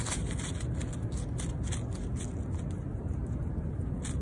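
Quick scratching and rustling as a fox squirrel digs with its forepaws in soil and leaf litter, as a run of short irregular scratches over a steady low rumble.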